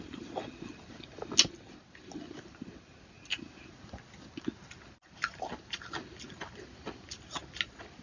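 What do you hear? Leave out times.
Powdery ice chunks being bitten and chewed.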